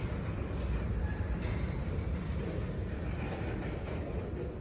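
Freight train cars rolling past close by, a covered hopper and then a flatcar of wrapped lumber: a steady heavy rumble of steel wheels on rail with a few faint brief squeals.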